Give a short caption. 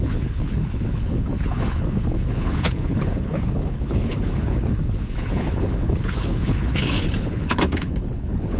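Wind buffeting the microphone, a steady low rumble, with a few scattered light knocks and clicks.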